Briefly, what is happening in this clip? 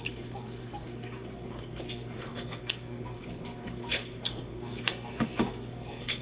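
Tableware sounds during a meal: scattered small clicks and clinks of plates and a drinking glass on a table over a steady low hum.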